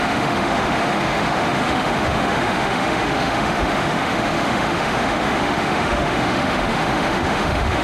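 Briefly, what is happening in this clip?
Steady rushing of water spilling over and down a concrete dam face, with a few low wind thumps on the microphone.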